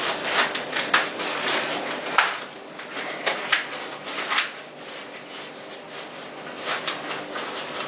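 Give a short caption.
Husks and silk being stripped by hand from an ear of corn: irregular crackling and rustling as the husk leaves tear and pull away from the cob.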